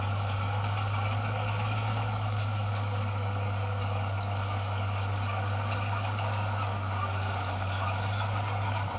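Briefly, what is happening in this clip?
Heavy diesel engine of an earthmoving machine working hard with a deep steady drone.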